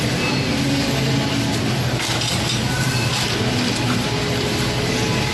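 Wire shopping cart rolling across a store floor: a steady low rumble from the wheels, with a few short rattles from the basket, about two seconds in, a second later, and near the end.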